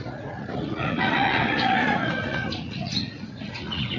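A faint, drawn-out bird call about a second in, over low background noise.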